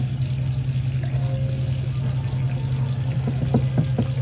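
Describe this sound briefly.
A drink bubbling steadily, fizzing with a fine crackle, over a steady low hum. Scattered soft clicks and taps come from food being handled at the table.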